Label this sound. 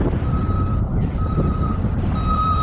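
siren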